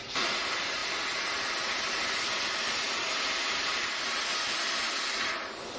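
Steam tank locomotive blowing off steam low down beside the wheels, a loud steady hiss that starts suddenly about half a second in and eases off near the end.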